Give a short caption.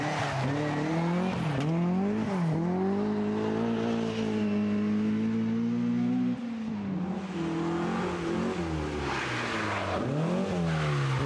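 Rally car engines driven hard at full race pace, revving up and dropping off again and again through gear changes and lifts, with tyre noise, as several cars run through the stage one after another.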